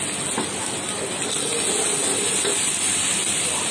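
Egg frying in hot oil in a steel wok, sizzling steadily, with a metal spatula knocking against the wok a few times.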